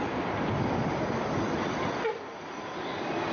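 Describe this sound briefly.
City transit bus passing close on a street, its engine running with tyre and traffic noise.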